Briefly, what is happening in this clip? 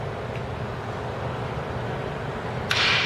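Wooden practice swords (bokken) striking in a paired iaido kata.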